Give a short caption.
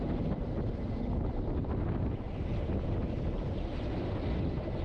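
Kamov Ka-32 helicopter's coaxial twin rotors and twin turbine engines running loud and steady as it hovers overhead carrying an underslung load on a long line, with a faint steady high whine above the rotor noise.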